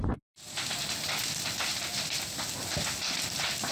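Wind buffeting the microphone briefly, then after a cut a burning wooden beach cabin crackling with a steady mass of small pops and snaps. One low thump comes about three seconds in.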